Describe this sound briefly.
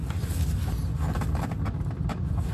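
A new spin-on oil filter being hand-threaded onto the diesel engine from underneath: scattered scrapes and clicks of hand and metal against the filter and engine.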